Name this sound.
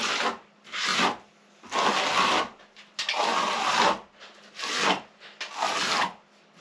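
plastering trowel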